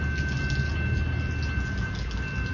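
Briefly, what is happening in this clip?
Level crossing warning bell ringing continuously, its rapid strikes and sustained ring marking an activated crossing, over a low rumble.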